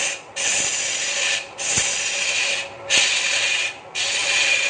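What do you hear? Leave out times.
Wood lathe turning a large wooden stool blank.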